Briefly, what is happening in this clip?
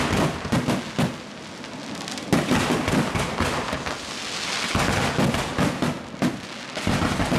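Fireworks display: a dense, irregular barrage of aerial shell bursts and crackling, many bangs overlapping.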